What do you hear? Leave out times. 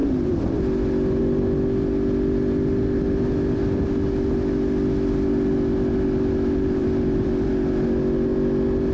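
Yamaha YZF R1 sport bike's inline-four engine running at steady riding speed under constant wind and road noise.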